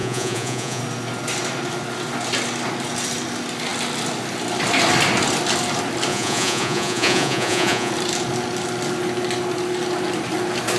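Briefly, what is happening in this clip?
A click.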